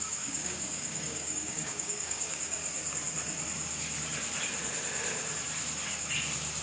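Night insect chorus: a steady, high-pitched trill that carries on without a break.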